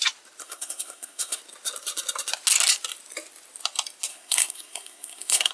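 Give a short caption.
Irregular handling noise: scattered clicks, scrapes and crinkles as a ribbed plastic flex dust-collection hose is worked onto a bracket and clamped with a hand tool.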